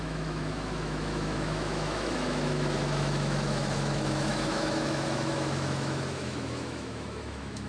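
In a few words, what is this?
bus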